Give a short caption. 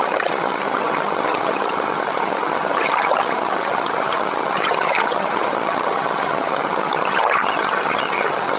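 Sea waves washing steadily over rocks.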